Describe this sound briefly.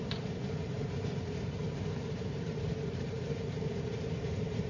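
A steady low hum runs underneath.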